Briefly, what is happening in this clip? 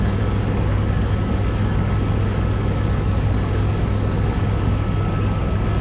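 Helicopter cabin noise in flight: a steady drone of engine and rotor, heaviest in the low end, with a thin constant whine over it.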